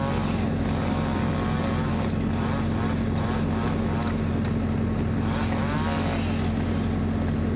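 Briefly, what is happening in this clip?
An engine running steadily at one constant speed, a loud, even drone throughout.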